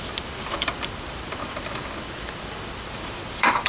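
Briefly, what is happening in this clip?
Irregular clicks, taps and rustles of plastic cable connectors and wires being handled against a desktop computer's metal drive bay, as a drive connector that will not seat, being held the wrong way round, is worked at.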